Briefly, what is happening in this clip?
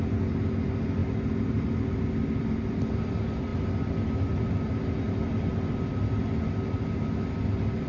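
New Holland combine harvester cutting wheat with a MacDon draper header, heard from inside the cab: a steady machine drone with a few held tones.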